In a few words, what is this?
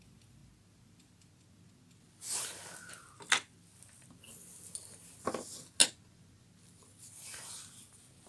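paintbrush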